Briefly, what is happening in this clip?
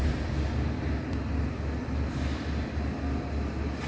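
Low steady rumble of Otis elevator machinery as a car travels in the shaft after a call, with a few faint clicks.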